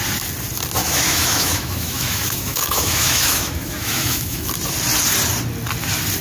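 Dry, gritty dirt with small pebbles poured from cupped hands back into a tub of the same, each pour a rush of falling grains landing on the pile, repeating about once a second.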